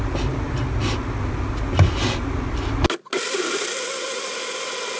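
Light handling noises with one sharp click about two seconds in, then a small electric blender starts abruptly about three seconds in and runs steadily with an even motor whine, blending milk and fruit.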